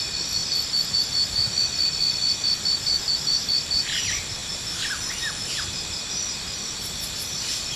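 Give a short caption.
Insects calling steadily.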